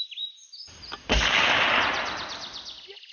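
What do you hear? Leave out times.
Birds chirping in a quick series of short, falling notes.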